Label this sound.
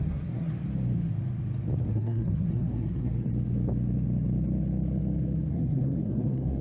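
car engine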